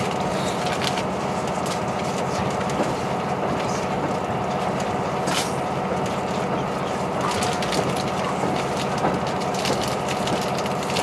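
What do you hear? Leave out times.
Cabin noise of a KiHa 183 series diesel express railcar under way: the diesel engine's steady drone and the rumble of wheels on rail, with scattered clicks and knocks.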